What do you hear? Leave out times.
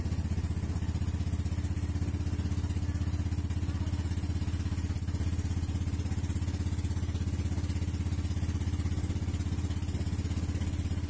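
Bangka outrigger boat's engine running steadily underway, a loud, even low drone.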